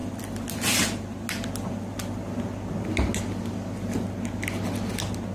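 Light clicks and knocks from a loaded dishwasher being handled as the door is brought shut, with a short hiss about half a second in and a low steady hum underneath.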